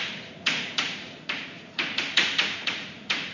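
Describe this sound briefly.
Chalk writing on a chalkboard.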